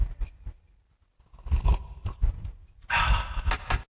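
A man drinking coffee from a mug, with soft swallowing sounds, then a loud breathy sigh about three seconds in as he lowers the mug.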